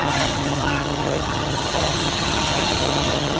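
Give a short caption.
Fire hose spraying water: a steady, dense hiss that does not let up, over a low, steady engine drone.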